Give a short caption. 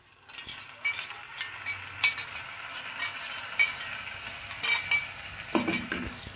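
Hot oil sizzling in a frying pan as bean paste and onions are stirred with a wooden spatula.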